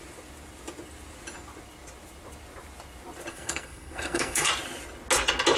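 Socket ratchet clicking in two short runs, the second near the end, as a bolt is tightened into a metal jack-plate mount bracket, with a few faint clicks before.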